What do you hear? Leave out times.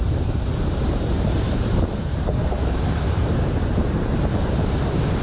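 Small open cruise boat under way: its engine runs with a steady low hum under the rush of water along the hull and wind on the microphone.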